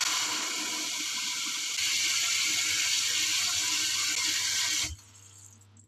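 Kitchen tap running a steady stream of water into a large jar of cracked green olives, refilling their soaking water to draw out the bitterness; the tap shuts off suddenly about five seconds in.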